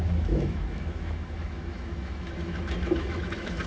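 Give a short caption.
Riding a ski chairlift.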